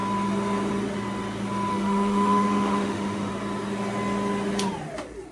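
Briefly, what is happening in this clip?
Tornado Roam upright vacuum cleaner switched on with a click.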